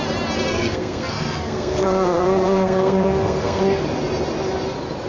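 Bees buzzing around the blooms of a small pink climbing rose. The buzz grows louder about one and a half seconds in, then eases off again.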